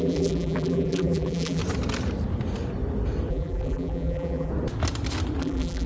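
Footsteps on pavement, irregular sharp ticks over a steady low outdoor rumble; a steady hum in the background stops about five seconds in.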